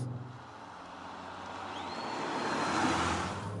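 Road and wind noise inside a moving car's cabin, swelling steadily louder over a few seconds, with a faint thin high whine for about a second in the middle.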